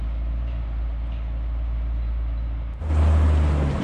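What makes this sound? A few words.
dump truck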